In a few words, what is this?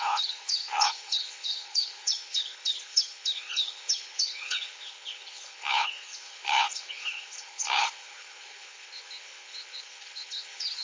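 animal calls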